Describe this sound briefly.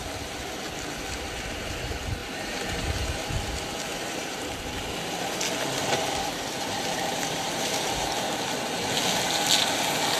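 Jeep Grand Cherokee SUV's engine running at low revs as it crawls over granite rock, growing louder as it draws closer.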